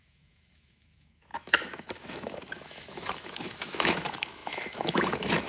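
About a second and a half of near silence, then a busy run of clicks, knocks and rustling from toys being rummaged through and handled.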